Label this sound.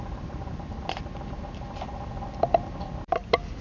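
handling noise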